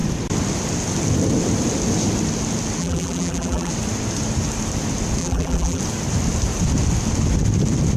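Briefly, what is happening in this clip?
Heavy rain pouring onto wet pavement in a thunderstorm, a steady hiss.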